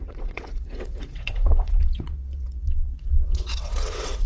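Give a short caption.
Close-miked crunching and chewing of crispy fried chicken coated in cheese sauce: dense, crackly crunches that come in louder clusters as each mouthful is broken down.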